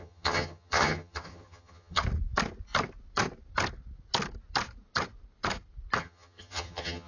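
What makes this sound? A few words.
wood strikes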